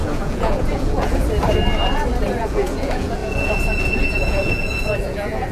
Gent, België - Tramway ride into the old city
Tram ride in the heart of the old city of Ghent. The vehicle is crowded. Very difficult to record (I had to do it three times) because of a good amount of infrabass. However, the route is interesting considering that the vehicle has difficulty with tight curves. Journey from Gravensteen to Van Nassaustraat.
Gent, Belgium, 16 February, 18:45